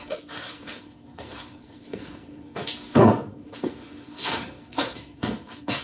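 Handling noises of fired pottery being picked up from inside an electric kiln: short scrapes and clinks against the kiln, with one louder thump a little past the middle.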